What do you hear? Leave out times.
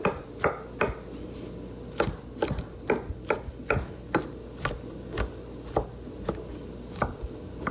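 Chef's knife chopping mushrooms and leafy greens on a wooden cutting board.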